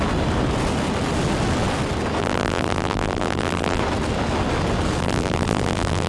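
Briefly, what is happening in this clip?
Weight-shift microlight trike's engine and propeller running steadily, mixed with heavy wind rushing over the microphone.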